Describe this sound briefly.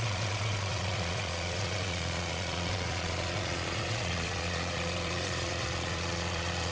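Engine of a lifted VW bus mud truck on paddle tires running hard at a nearly steady pitch as it churns through deep, thick mud.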